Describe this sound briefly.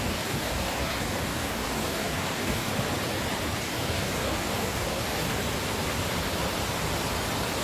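Steady, dense rush of falling water from a waterfall.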